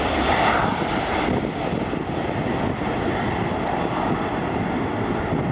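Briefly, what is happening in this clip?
Boeing 747-400's four turbofan engines at takeoff power, a jet roar that builds as it rolls and lifts off.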